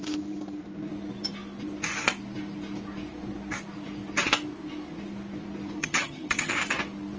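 Stick (arc) welding on small steel parts, crackling in several short bursts as brief welds are laid, over a steady low hum.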